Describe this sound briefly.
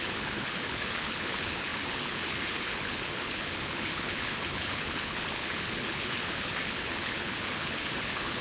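Steady, unbroken rush of water, an even hiss weighted toward the high end, with no single splashes or changes.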